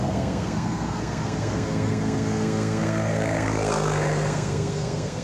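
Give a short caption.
A motor engine drones steadily.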